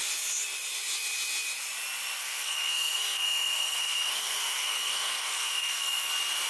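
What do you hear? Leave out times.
Electric circular saw running and cutting lengthwise through an old wooden board, a steady cutting noise with a high whine from the motor and blade.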